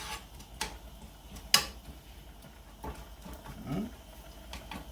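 A metal spoon clinking and scraping against a stainless steel pot while stirring a tomato-and-garlic sofrito, several sharp knocks spread out irregularly, the loudest about one and a half seconds in.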